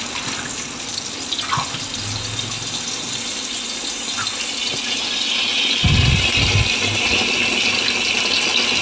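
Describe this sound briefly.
Tap water running into a stainless steel sink and splashing over Chinese chives held in a plastic colander as they are rinsed by hand.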